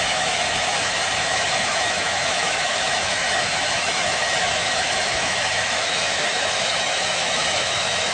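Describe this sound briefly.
Hand-held hair dryer running steadily: a constant blowing rush with a thin, steady high whine.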